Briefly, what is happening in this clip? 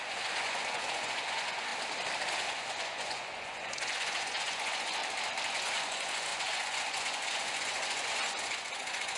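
Several airsoft guns firing on full auto without let-up, the BBs spraying and rattling against the field's walls in a dense, steady clatter.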